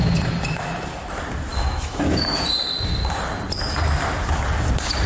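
Table tennis ball struck by the bats and bouncing on the table during a doubles rally: a quick string of short, sharp pings.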